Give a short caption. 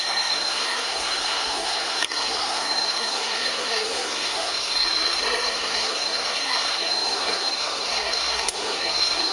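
Hoover Platinum Collection cyclonic bagless upright vacuum cleaner running: a steady motor hum with a rush of air.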